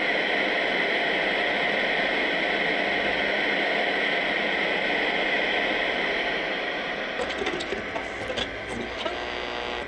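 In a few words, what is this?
white noise machine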